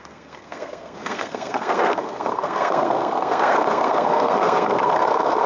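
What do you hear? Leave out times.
Skateboard wheels rolling over stone paving slabs, a steady gritty rumble.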